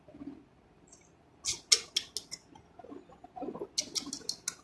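Quick series of sharp, squeaky kissing clicks made by a person to call a cat. There is a short run of about five clicks near the second mark, then a faster run of about six a second from near the end.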